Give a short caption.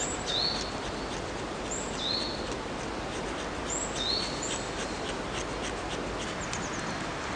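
Swiss Army knife blade scraping the inside of old, damp birch bark in rapid repeated strokes, working up a fine tinder powder.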